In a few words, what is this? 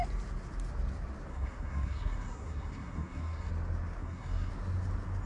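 cat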